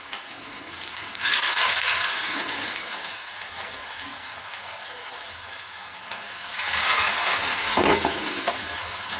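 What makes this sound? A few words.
frying oil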